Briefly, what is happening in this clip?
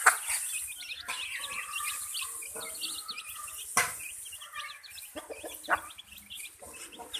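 Chickens clucking while a brood of chicks peeps steadily as they peck at grain scattered on concrete.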